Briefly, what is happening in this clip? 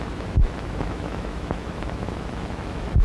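Steady hiss of an old film soundtrack.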